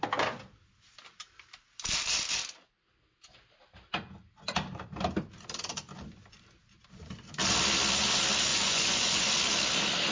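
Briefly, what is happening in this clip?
Cordless electric ratchet backing out a bolt on a steel support bar. Clicks and knocks of the socket being fitted come first.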